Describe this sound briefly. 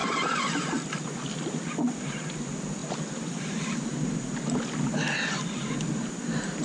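Water lapping and knocking against a Hobie fishing kayak, with scattered clicks and splashes as rod and reel are handled.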